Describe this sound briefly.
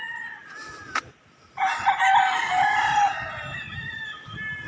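Roosters crowing: about four long crows one after another.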